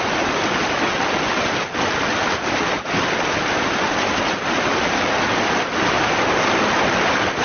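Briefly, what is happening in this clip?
Steady, even rushing hiss with no clear pitch or rhythm.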